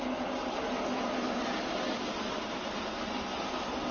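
Passenger ferry's engine running steadily, an even hum that holds the same pitch throughout.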